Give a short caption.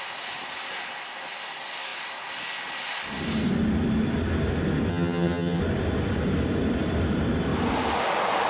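Jet engines of F/A-18 Super Hornet aircraft running on a carrier deck.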